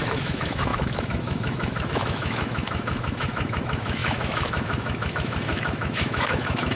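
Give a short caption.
A small engine runs steadily with a low hum and a fine, fast pulse. Over it come wet squelches and splashes of hands digging through mud and shallow water, with a few sharper splashes here and there.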